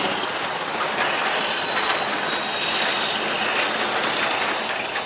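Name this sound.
truck engine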